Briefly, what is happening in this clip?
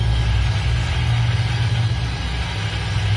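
Steady low hum, like a machine or fan running, with a faint even hiss over it.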